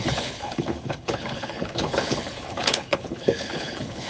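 Sheathed electrical cable being pushed and pulled through a plastic strain relief into a breaker panel: irregular scraping and rustling with small clicks and knocks.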